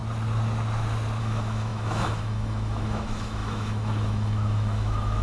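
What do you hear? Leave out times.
A steady low mechanical hum runs throughout, under faint rustling and clicks as a camping tarp is pulled from its bag and unrolled on grass.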